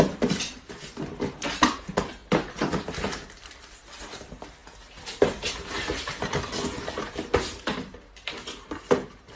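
Small cardboard boxes being handled and packed into a carton: irregular knocks, taps and rustling of cardboard, quieter for a moment in the middle.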